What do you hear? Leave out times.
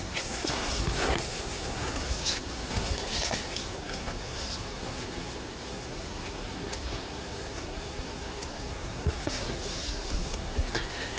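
A neodymium magnet thrown into a shallow creek and worked through the water: irregular splashes and sloshing, with scattered short knocks.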